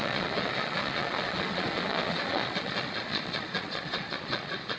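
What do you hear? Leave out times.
USATC S160 2-8-0 steam locomotive pulling away with its train: a steady beat of exhaust chuffs over hissing steam, fading slowly as the coaches run past with wheel clicks.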